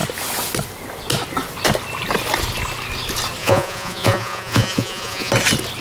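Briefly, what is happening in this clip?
Big kitchen knife cutting off a large fish's head: an irregular series of sharp cuts and knocks as the blade chops through the flesh and backbone behind the gills.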